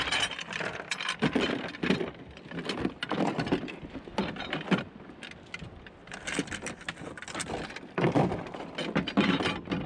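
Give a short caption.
Small dinghy being rowed.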